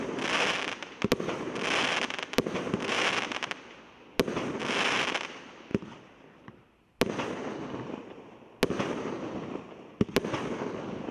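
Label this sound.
firework cake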